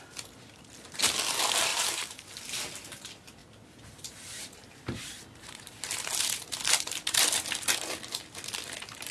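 Foil trading-card packs crinkling and tearing as they are ripped open by hand, in irregular bursts, with a single sharp tap about halfway through.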